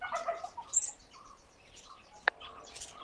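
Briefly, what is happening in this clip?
Small birds chirping and calling, a series of short high tweets scattered throughout, with a few sharp clicks.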